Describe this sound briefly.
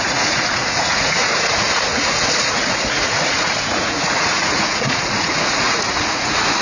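Sulphur Caldron, a Yellowstone sulfur hot spring, churning and venting steam: a steady rushing, bubbling sound like a big pot boiling over.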